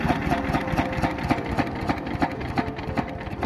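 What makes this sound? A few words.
diesel engine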